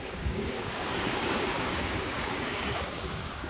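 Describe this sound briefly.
Small ocean waves breaking and washing against a rocky shore of boulders.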